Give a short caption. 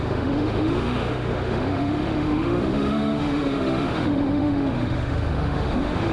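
Dirt bike engine running under way, its revs rising and falling again and again as the throttle is worked over a rough, rutted dirt trail.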